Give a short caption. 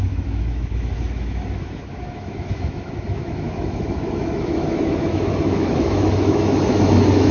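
State Railway of Thailand train pulling into the station.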